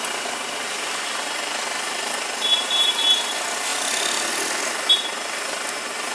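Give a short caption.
Steady traffic noise of a busy city street, with a few short high-pitched tones now and then.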